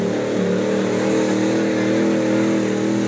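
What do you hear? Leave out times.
Pulling truck's engine held at high revs under heavy load as it drags a weight-transfer sled, a loud steady drone with little change in pitch.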